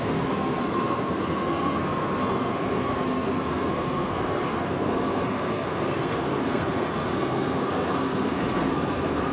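Underground metro train running at speed through a tunnel, heard from inside the train: a steady rumble of wheels on rails with a steady whine laid over it and a few faint light ticks.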